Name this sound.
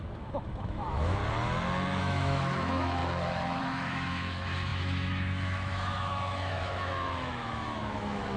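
paramotor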